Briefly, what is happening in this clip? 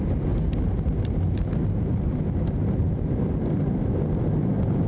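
Airliner's wing-mounted jet engines and rushing airframe noise heard from inside the cabin during the landing rollout.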